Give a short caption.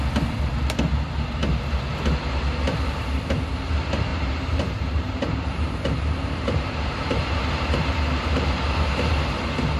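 Diesel air heater running just after ignition, its fan and burner going steadily while the fuel pump ticks.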